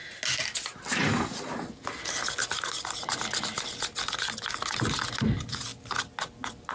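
Irregular rustling, crinkling and light clicks of plastic paint cups being handled by a gloved hand, with a couple of soft knocks.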